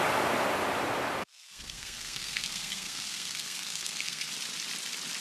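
Rushing water of the Severn bore tidal wave, cutting off suddenly about one and a half seconds in. Rain on a tent then fades in and holds steady, with scattered drop hits.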